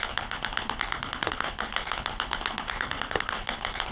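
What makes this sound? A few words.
falling balls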